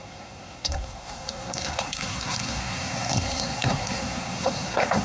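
Scattered knocks and clicks, about half a dozen, sharpest about two seconds in and again near the end, as someone moves about inside a camper and steps out its door onto the metal step.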